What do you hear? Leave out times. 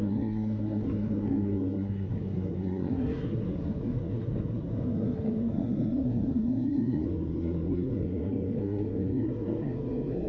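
Sport motorcycle's engine running under way, heard from the rider's seat. Its note rises and falls with the throttle.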